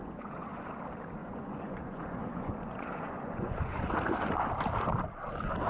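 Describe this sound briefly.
Wind rumbling on the microphone and sea water lapping close to the surface.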